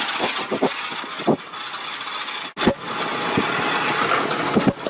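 Battery-powered toy dune buggy's small electric motor and plastic gearing whirring steadily as it drives across a tile floor, with several sharp clicks and knocks, the loudest about three seconds in. The whirring cuts off suddenly about five seconds in, leaving quiet room tone.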